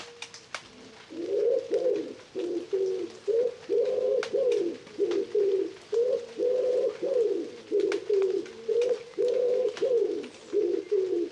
Soundscapes > Nature
Wood pigeon calling during a period of light rainfall. This was recorded during the first significant rain in the area for some time. This was about 06:25 in the morning. In addition to the main wood pigeon calling, another can occasionally be heard in the background, as can a carrion crow. The flight call of a collared dove can be heard at around 00:38. Recorded with a Zoom F3 and Earsight standard microphones. The mics were taped to the underside of two branches of a tree in a suburban garden.